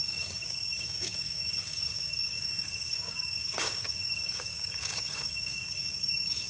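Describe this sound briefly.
Steady, high-pitched insect chorus droning at two pitches, with a few faint short chirps or clicks.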